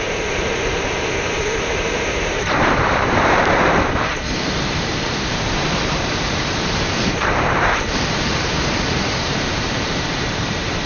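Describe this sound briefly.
Onboard-camera audio of a radio-controlled model aircraft in flight: loud rushing wind on the microphone with the motor's steady whine running under it.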